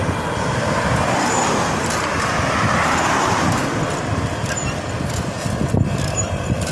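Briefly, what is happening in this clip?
Road traffic heard from a moving bicycle: cars and motorcycles running past over a constant rush of noise.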